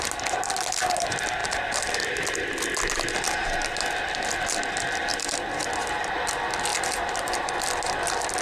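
Clear plastic wrapping crinkling and crackling under the fingers as a sealed pack of football cards is worked open, with scattered small clicks and one sharper snap about half a second in.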